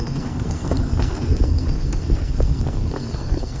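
Footsteps on a paved sidewalk, a few uneven steps walking up a slope, over a low steady rumble. A faint steady high insect-like tone runs underneath.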